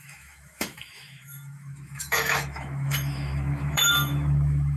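Sharp metal knocks and clinks of steel parts and tools against a truck's steel chassis frame during riveting work, one clink around four seconds in ringing briefly. A steady low machine hum swells in the background from about halfway.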